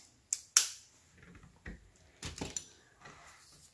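Plastic Lego pieces clicking and knocking as a wheel is pressed onto a small toy truck: three sharp clicks in the first second, then softer knocks and handling rattle a couple of seconds in.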